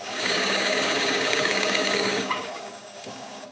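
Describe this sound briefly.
Drill press running with a 13 mm brad point bit, boring into a wooden guitar body in short plunges.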